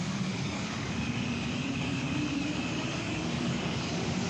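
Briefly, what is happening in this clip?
Helsinki Metro electric train pulling away from the platform, its motor whine rising steadily in pitch as it picks up speed, over a steady rumble of wheels on rail.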